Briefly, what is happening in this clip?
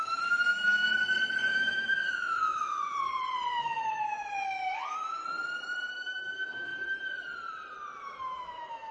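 Ambulance siren wailing: it starts suddenly.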